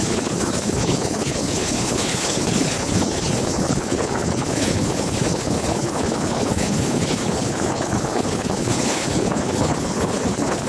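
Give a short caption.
Muddy floodwater rushing in a flash-flood torrent: a steady, unbroken noise of churning water.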